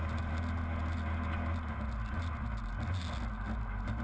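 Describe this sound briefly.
Proton Super 2000 rally car's two-litre naturally aspirated four-cylinder engine running. It holds a steady low idle, with several quick blips of the throttle.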